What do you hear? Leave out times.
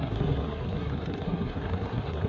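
Massey Ferguson 245 tractor's three-cylinder diesel engine running steadily under load while pulling a cultivator through dry soil, its note wavering slightly.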